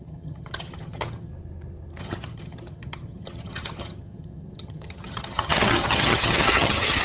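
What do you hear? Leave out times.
Foil-lined Lay's potato chip bag crinkling as it is handled and pulled open.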